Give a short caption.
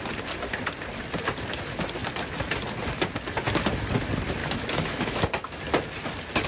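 Large hail pelting parked cars and gravel: a dense, steady clatter of countless hits on car bodies and the ground, with no letup.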